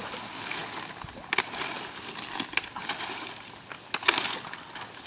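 A few sharp knocks and clicks from the bamboo spit frame being handled, the loudest about one and a half and four seconds in, over a steady outdoor hiss.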